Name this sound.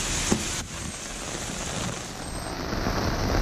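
rain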